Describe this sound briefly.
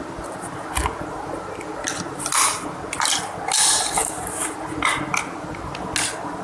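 Plastic Lego bricks being handled and pressed together, giving irregular clicks and short scrapes.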